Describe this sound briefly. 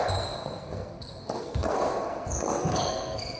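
A squash rally.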